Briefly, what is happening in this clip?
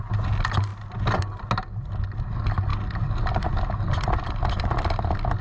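Mountain bike ridden fast along a dirt trail, heard through a body-mounted action camera: a loud steady rush of wind and tyre rumble with frequent sharp rattles and knocks from the bike over bumps, dropping away briefly a few times.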